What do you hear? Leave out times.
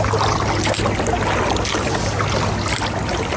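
Kayak paddling.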